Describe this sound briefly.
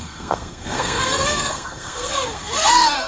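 Racing quadcopter's four Skystars 2306 2500KV brushless motors spinning 5043 propellers with a whine as it lifts off and climbs, its pitch rising and falling with the throttle.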